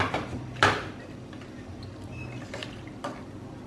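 Stainless steel ladle clinking against a stainless steel pot while stirring pineapple pieces in sugar syrup. There are a handful of sharp clinks, the loudest about a second in.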